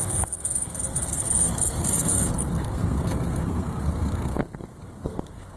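Riding noise of an electric bike at low speed: wind buffeting the microphone and tyre rumble on pavement. The rumble drops away suddenly about four seconds in, and a few light clicks follow.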